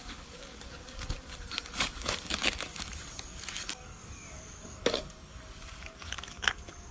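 Honeybees buzzing over an open hive, with short puffs from a bellows bee smoker and scattered clicks and rustles as the hive cover is handled.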